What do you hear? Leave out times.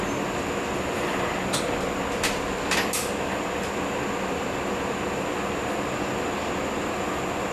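Cabin sound inside a KAMAZ-6282 electric bus.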